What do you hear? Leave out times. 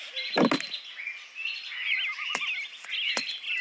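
Small birds chirping and trilling, with a few sharp knocks scattered through.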